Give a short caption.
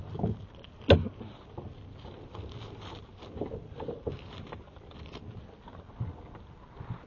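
Rustling and crinkling of a monofilament gill net and a plastic tarp handled by gloved hands in a small boat.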